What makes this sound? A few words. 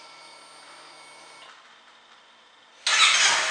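motorcycle engine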